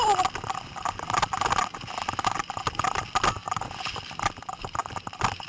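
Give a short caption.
Paintball markers firing across the field in rapid, irregular pops.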